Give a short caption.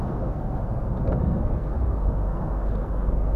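Inside the cab of a moving Scania R450 truck: steady engine drone and tyre rumble.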